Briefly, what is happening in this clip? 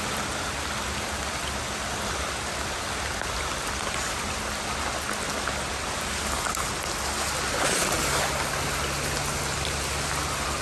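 Steady wash of rain falling on a river and the current flowing.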